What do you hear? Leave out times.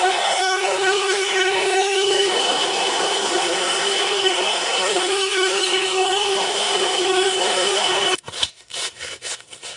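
Knocking and clattering as work is handled.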